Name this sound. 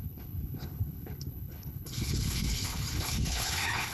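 rooster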